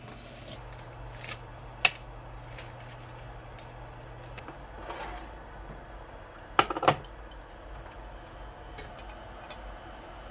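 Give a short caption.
Cookware being handled on a kitchen counter: scattered light clinks and knocks.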